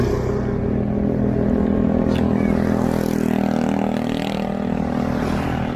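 Small motor scooters riding past close by on a paved road, their engines buzzing louder as they approach and dropping in pitch as they go by.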